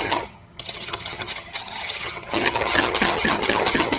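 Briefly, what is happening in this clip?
A utensil beating rapidly in a bowl, mixing sugar into milk.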